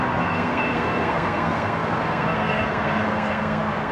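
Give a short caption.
Steady rumble and hiss of a distant passenger train with outdoor background noise.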